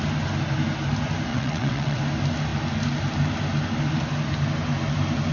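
A steady low mechanical hum, with an even hiss over it.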